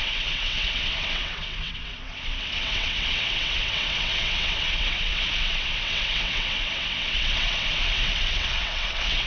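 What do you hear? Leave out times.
Steady wind and road noise from a motorcycle riding through town, with a low engine rumble underneath.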